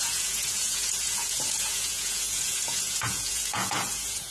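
Chopped green chillies and grated ginger frying in sesame oil in a non-stick kadai, a steady sizzling hiss. About three seconds in come three sharp knocks, close together.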